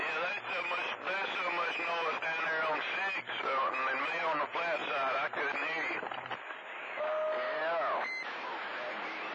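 A voice talking over a CB radio receiver on channel 28, a long-distance skip signal.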